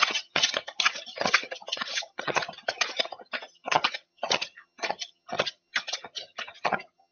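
Footsteps of several people walking on stone paving and up stone steps: a quick, uneven run of sharp clicks and taps.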